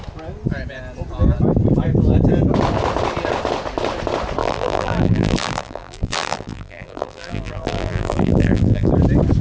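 Several pistol shots fired one at a time at an uneven pace, the two loudest coming close together a little past the middle.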